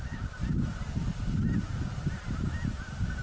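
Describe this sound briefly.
A large flock of geese honking overhead, a dense, continuous chorus of overlapping calls. Louder low, gusty rumbling, wind buffeting the microphone, comes and goes underneath.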